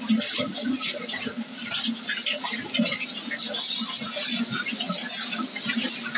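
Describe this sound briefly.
Hands being washed at a kitchen sink: a run of irregular small splashes, taps and clinks rather than a steady stream from the tap.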